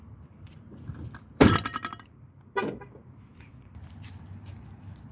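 The front door of a Jeep Grand Cherokee SRT8 is shut with a loud thud about one and a half seconds in, with a short ringing tail. A lighter knock follows about a second later.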